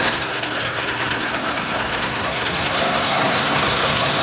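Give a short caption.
An engine running steadily with an even low pulse.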